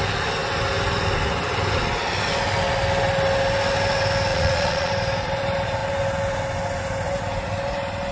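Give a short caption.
Small engine of a walk-behind power weeder running steadily under load while it drags a levelling blade through tilled soil.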